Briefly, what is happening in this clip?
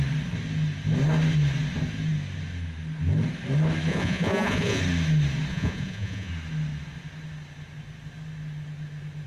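Holden SV6's 3.6-litre V6 running with its exhaust disconnected, so unmuffled.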